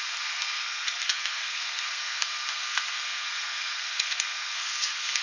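Small, irregular clicks of a precision screwdriver turning out tiny screws from a laptop's metal bottom panel, over a steady hiss.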